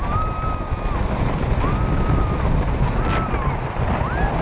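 Riding a wooden roller coaster: wind rushing over the microphone with the train's low rumble, while riders let out about four long, high screams in a row.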